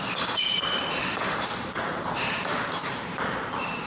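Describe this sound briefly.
Table tennis ball struck back and forth in a fast rally, bouncing off rackets and the table in a quick, uneven run of sharp clicks.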